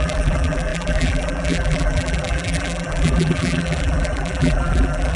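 Cummins Onan diesel generator running steadily with an even engine hum, while gusts of wind rumble on the microphone.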